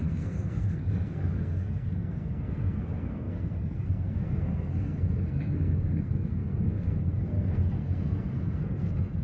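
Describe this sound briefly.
Double-stack intermodal freight train rolling past: a steady low rumble of steel wheels on rail from the loaded well cars.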